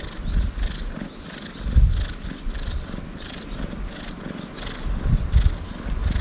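Brown tabby cat purring with contentment as a hand strokes it, the purr coming as uneven low rumbles that grow louder toward the end, after a brief rustle at the start.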